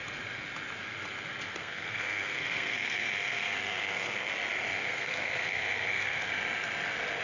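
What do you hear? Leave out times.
HO scale model train running on track.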